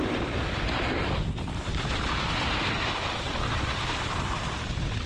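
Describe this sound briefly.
A snowboard scraping and carving over groomed snow, mixed with steady wind rush on the microphone as the rider descends.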